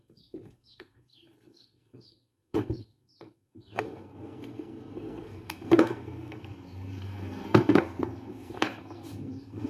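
Knocks and clicks of metal parts and a screwdriver as a dismantled electric fan motor is worked on, with sharp knocks about five and a half, seven and a half and eight and a half seconds in. A low steady hum comes in about three and a half seconds in. Faint high chirps repeat a few times a second at the start.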